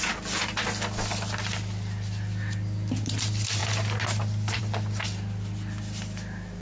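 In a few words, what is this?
paper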